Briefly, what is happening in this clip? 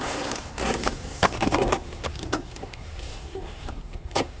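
Foam packing blocks and a cardboard shipping box rubbing and scraping as a heavy electric scooter is lifted out, with irregular knocks and rustles.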